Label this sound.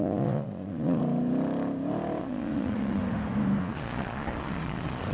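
car engine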